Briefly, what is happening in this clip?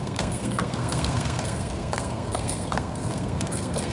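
Hooves of a walking thoroughbred racehorse striking pavement.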